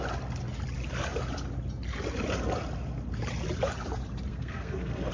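Water trickling and splashing around a sit-on-top fishing kayak as it moves across calm water, over a steady low rumble.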